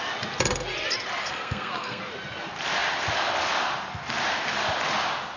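A basketball being dribbled on a hardwood court, a series of short bounces, with arena crowd noise swelling from about halfway through.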